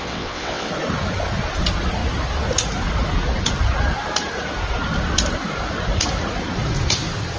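Seven sharp clicks, about one a second, over a steady hiss; the last click is the loudest.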